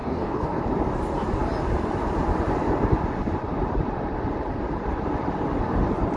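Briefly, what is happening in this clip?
Steady road noise of a car driving at speed, tyres on the road and the engine running, heard from inside the car.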